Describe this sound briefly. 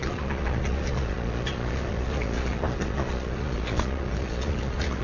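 A greyhound eating soft wet food from a paper plate: scattered small wet clicks and smacks of its mouth and tongue, over a steady low hum.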